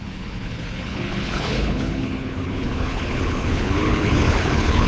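Yamaha Ténéré adventure motorcycle engines running under way, a low rumble that grows steadily louder.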